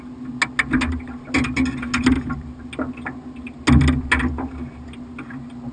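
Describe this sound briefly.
Irregular knocks and clatters on an aluminum fishing boat's hull and gear as the anglers shift their feet and handle rods.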